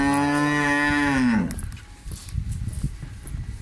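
A young water buffalo calling in one long, steady moo that drops off and ends about one and a half seconds in, followed by low scuffling sounds.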